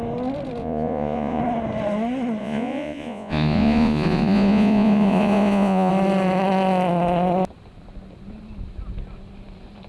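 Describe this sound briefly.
Ford Fiesta RRC rally car's turbocharged four-cylinder engine revving hard, its pitch climbing and dropping in steps with the gear changes, loudest in two stretches as the car passes close.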